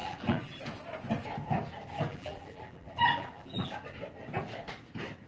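Neapolitan Mastiff puppy panting in quick, regular breaths while playing, with one brief high-pitched squeak about halfway through.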